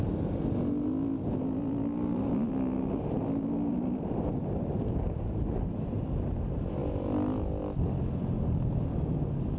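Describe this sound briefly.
KTM 250 EXC enduro motorcycle engine revving up and down as the bike is ridden through the gears, with wind buffeting the microphone throughout.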